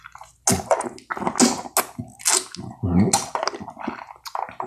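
Close-miked mouth sounds of sucking a Charms Blow Pop lollipop: an irregular string of sharp clicks and smacks, a few a second.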